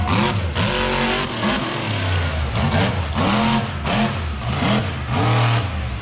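Monster truck engine revving hard in repeated throttle blips, its pitch climbing and dropping over and over above a steady low rumble.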